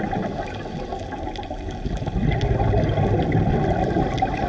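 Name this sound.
scuba bubbles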